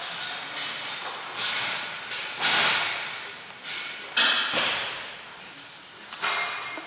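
A chess clock's button pressed with one sharp click, then a few brief rustling thumps, the loudest about two and a half and four and a half seconds in.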